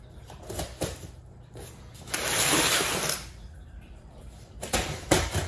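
Scissors slitting packing tape on a cardboard box: a drawn-out ripping hiss about two seconds in, then a few sharp clicks and scrapes of the blades and cardboard near the end.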